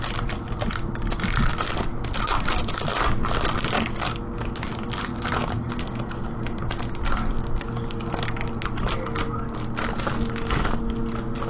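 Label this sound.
card pack wrapper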